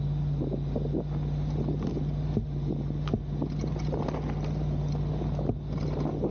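1999 Chevy Suburban's engine running steadily under load as its straight plow blade pushes through deep snow. Wind buffets the hood-mounted microphone, with irregular knocks and crackles throughout.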